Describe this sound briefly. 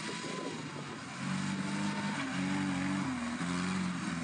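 Off-road 4x4's engine revving under load, its pitch rising and falling repeatedly.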